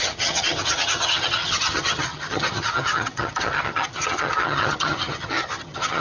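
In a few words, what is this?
paper rubbing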